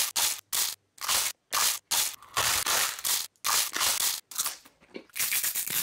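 Close-miked crunching of a giant spicy Dorito chip being bitten and chewed: about a dozen loud, sharp crunches at an uneven pace.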